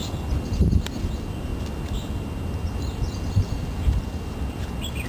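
Outdoor ambience: scattered short bird chirps over a steady low rumble, with a few dull bumps about a second in and near the four-second mark.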